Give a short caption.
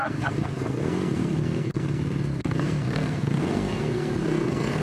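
Dirt-bike engines running and revving as the bikes are ridden through thick mud, the engine note rising and falling with repeated bursts of throttle.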